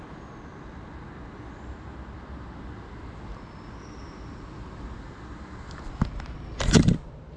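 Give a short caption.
Knocks and rubbing of a small FPV drone being handled, over a steady low hum.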